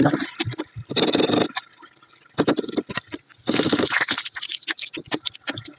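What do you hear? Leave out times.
Metal tongs clicking and tapping as crisp deep-fried spring rolls are lifted out of hot oil and laid on a china plate, in irregular short clicks and crunches.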